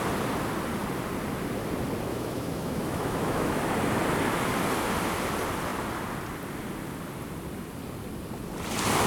Taitung City, Taiwan - Sound of the waves
Sound of the waves, The weather is very hot
Zoom H2n MS+XY
Taitung City, 大南二號堤防